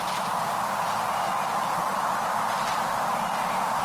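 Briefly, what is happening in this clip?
Footsteps crunching in dry leaf litter in a few short runs.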